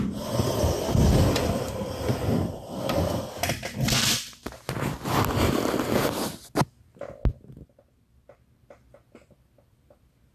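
Handling noise: irregular rubbing, rustling and knocks as a hand moves over the receiver's case and the camera is carried around it, with one sharp click a little under seven and a half seconds in, followed by a few faint ticks.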